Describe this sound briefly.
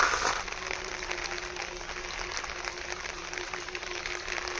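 Steady rain pattering, a dense even spray of fine drops.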